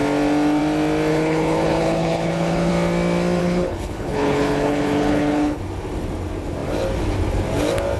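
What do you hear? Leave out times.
Austin-Healey 3000's straight-six engine at racing revs, heard from the cockpit.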